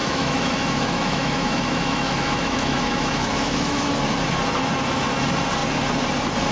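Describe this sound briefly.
Concrete mixer truck running steadily with its drum turning: a constant diesel engine hum with several steady tones that do not change.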